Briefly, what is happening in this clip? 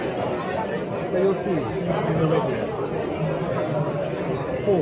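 Steady chatter of many voices talking at once in a crowded bar.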